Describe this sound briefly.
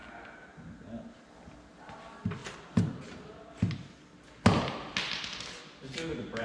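Scattered knocks and taps on metal.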